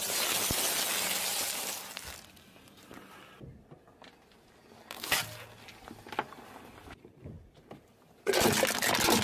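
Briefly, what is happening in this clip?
A car tyre rolling over and crushing a run of objects, each a separate burst of crunching and cracking.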